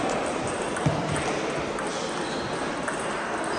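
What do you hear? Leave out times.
Table tennis balls knocking off bats and tables: a few scattered sharp clicks over the steady background chatter of a busy sports hall.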